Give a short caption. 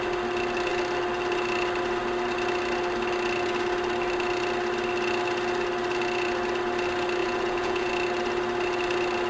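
Central Machinery benchtop metal lathe running steadily with a constant motor whine.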